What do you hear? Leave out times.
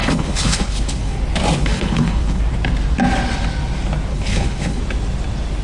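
A few scattered knocks and clicks of things being handled and set down.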